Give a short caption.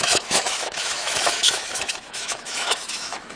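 Handling noise as the model jet's fuselage is moved and turned close to the microphone.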